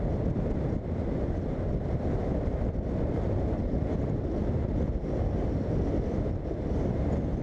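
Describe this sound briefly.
Steady wind rush on the microphone of a camera mounted on a moving Honda Integra motorcycle, with the engine and road noise underneath as it rides at city speed.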